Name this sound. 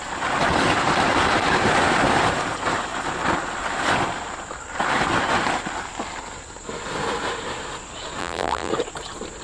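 mud splashing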